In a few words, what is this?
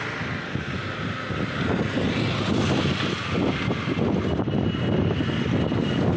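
wind noise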